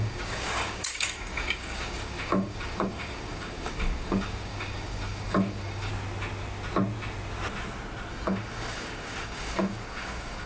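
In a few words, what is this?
lathe dividing plate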